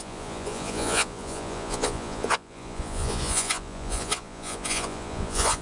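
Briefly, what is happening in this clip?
A thin stick scraping and poking fresh snow out of a wooden beehive's entrance slot, in quick, irregular strokes that rub against the wooden hive body and landing board, clearing the entrance.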